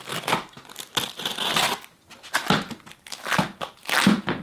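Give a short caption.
Box cutter slicing packing tape along the seams of a cardboard shipping box: a run of sharp tearing rasps and scrapes.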